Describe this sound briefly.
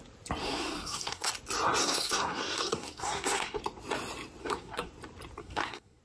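Close-up biting and chewing of marinated Korean short rib, a dense run of small mouth clicks.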